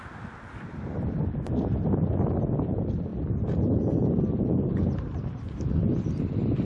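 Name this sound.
wind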